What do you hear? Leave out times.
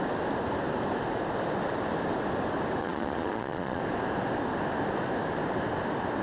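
Whitewater rushing steadily over the four-foot ledge drop of a Class III river rapid, a constant, even noise.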